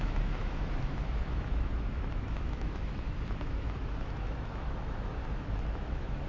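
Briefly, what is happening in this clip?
Steady rain falling on pavement, with scattered drip ticks and a low rumble underneath.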